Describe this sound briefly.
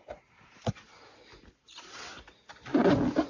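A cardboard product box being handled on a bedspread.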